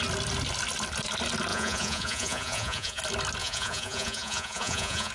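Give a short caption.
A thin stream of liquid pouring steadily from a plastic jar into a barrel of water, splashing and bubbling on the surface.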